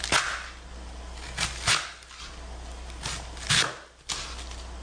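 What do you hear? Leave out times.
Chef's knife cutting through raw cabbage heads on a cutting board: about twenty sharp, irregularly spaced cracks as the blade splits the crisp leaves and core and knocks against the board.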